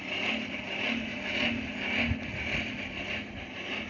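Hand-cranked blower whirring steadily, forcing air into the fire under a copper pot being heated for tinning; a low steady hum under a hiss that swells and fades in a regular rhythm.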